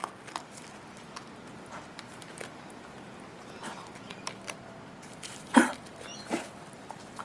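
A Cavalier King Charles Spaniel puppy and a rabbit chewing leafy vegetables: soft, scattered crunches and leaf rustles. One much louder sharp crunch comes about five and a half seconds in, and a smaller one follows shortly after.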